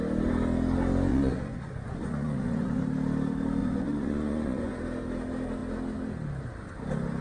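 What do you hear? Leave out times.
Honda CB125R's single-cylinder four-stroke engine through its stock exhaust, heard from the rider's chest as the bike accelerates through the gears.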